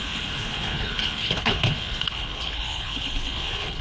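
BMX bike riding in a concrete skatepark bowl: a steady low rolling rumble with a few sharp knocks, a cluster about one and a half seconds in and one more near the end.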